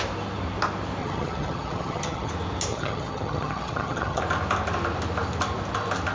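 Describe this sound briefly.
Small metallic clicks and taps.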